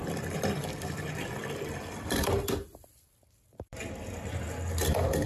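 Die-cast Tomica ladder fire truck rolling down a wooden board, its small wheels making a steady rolling rumble, with a short clatter of knocks about two seconds in and another near the end.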